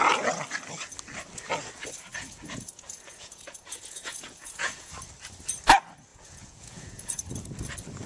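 A Pomeranian puppy and a corgi at play, giving short yips and barks scattered through. There is a loud burst right at the start and a single sharp yip, the loudest sound, about six seconds in.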